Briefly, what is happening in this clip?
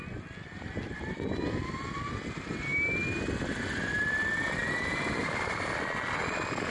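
Electric Align T-Rex 700 Pro RC helicopter spooling up.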